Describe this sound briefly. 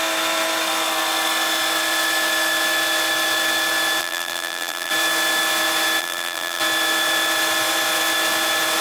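G-well Ventus Aqua Pro cordless wet vacuum cleaner running with a steady motor whine made of several fixed tones, its brush roller spinning on the wet floor.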